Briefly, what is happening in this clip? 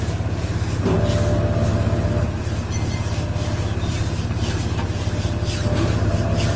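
Jeep engine idling, a steady low hum with an even pulse, heard from inside the cabin.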